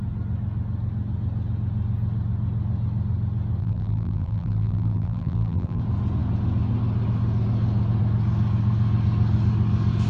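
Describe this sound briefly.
Diesel engines of Union Pacific locomotives leading an intermodal train: a steady low drone that grows gradually louder as the locomotives draw near and pass close by.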